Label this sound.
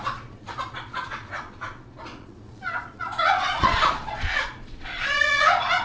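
chicken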